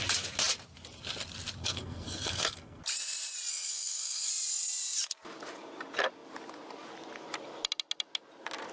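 A few knocks and clicks of handling, then a power circular saw crosscutting a timber board for about two seconds, stopping abruptly. Later there is a quick run of sharp clicks.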